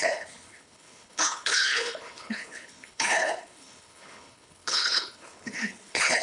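A man and a baby coughing in turn, short coughs traded back and forth as the baby copies him, with laughter between them.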